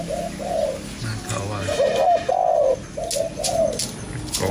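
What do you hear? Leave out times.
Caged doves cooing over and over: short, low coos in runs of two or three, one run after another.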